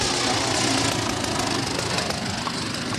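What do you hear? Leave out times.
Two-stroke petrol engine (ZDZ 80) of a large radio-controlled model biplane running at low throttle on its landing approach.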